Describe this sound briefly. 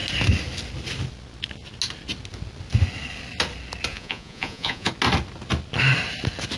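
Irregular clicks, knocks and rustles of cables and plastic parts being handled at the back of a CRT television.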